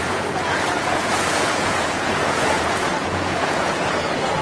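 Speedboat under way: wind rushing over the camcorder's microphone and water rushing past the hull in a steady, loud hiss, with a low engine drone underneath.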